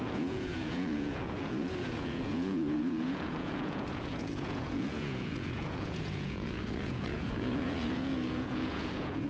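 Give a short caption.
Kawasaki motocross bike's engine revving up and down through the gears as it is ridden around a dirt track, heard up close from the bike itself.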